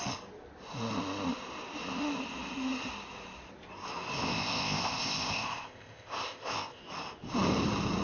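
A man snoring, one long snore every couple of seconds.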